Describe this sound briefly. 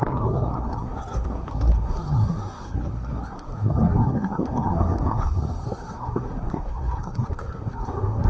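Underwater sound heard during a scuba dive: a continuous muffled rumble and rush of water, with the gurgle and hiss of scuba breathing and exhaled bubbles coming and going.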